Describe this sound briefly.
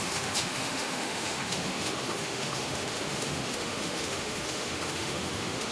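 Rain falling steadily during a thunderstorm.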